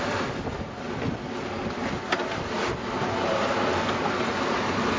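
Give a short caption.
Sailing trimaran driving hard through heavy seas.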